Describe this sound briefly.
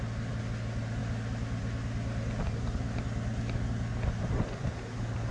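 Praga V3S military truck's air-cooled Tatra 912 inline-six diesel running steadily as the loaded truck crawls along a forest track.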